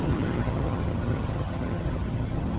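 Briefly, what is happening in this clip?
Car engine lapping a racetrack at speed, its note rising through the revs and dropping back several times, over a heavy, steady low rumble of wind and road noise.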